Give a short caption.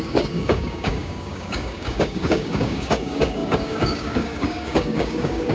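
Kintetsu electric commuter train passing at close range, its wheels clacking over the rail joints in a quick, irregular run of clicks over a steady rumble.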